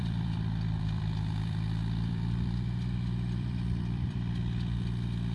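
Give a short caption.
John Deere tractor's diesel engine running steadily under load while pulling a rotary tiller through the soil, a continuous low drone.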